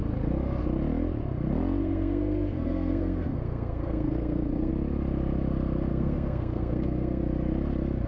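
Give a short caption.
Dirt bike engine running as the bike picks its way over rough single track, the revs rising and falling with the throttle again and again.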